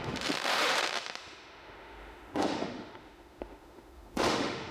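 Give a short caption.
Aerial shells from a consumer firework cake bursting.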